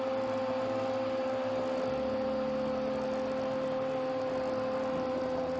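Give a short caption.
A football commentator's goal cry: one long "gol" held on a single steady pitch, over stadium crowd noise.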